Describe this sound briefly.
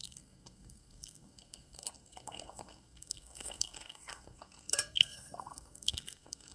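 Close-miked eating.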